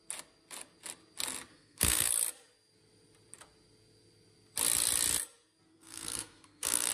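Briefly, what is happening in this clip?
Impact gun running nuts down on two studs in short bursts, about seven of them with brief ticks in between, jacking a toothed spindle pulley up off its shaft a little at a time.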